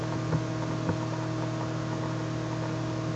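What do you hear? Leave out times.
Steady, faint electrical hum on the audio line.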